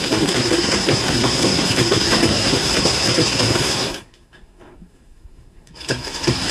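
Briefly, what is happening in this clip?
Sewing machine stitching a kurti side seam in two runs.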